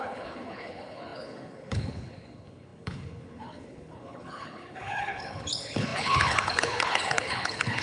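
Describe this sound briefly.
Basketball game on a hardwood gym floor: the ball bouncing, with voices calling out in the large hall.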